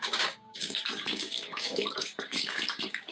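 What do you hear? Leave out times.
Tap water running into a washbasin.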